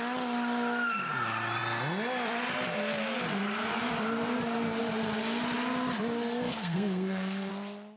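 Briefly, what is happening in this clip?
Rally cars at speed on tarmac, in several quick cuts: engines revving hard, with brief dips and rises in pitch at gear changes and lifts, and tyres skidding.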